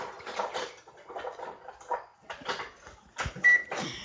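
Handling noises at a microwave oven: a thump about three and a half seconds in, then a single short keypad beep and a clatter near the end.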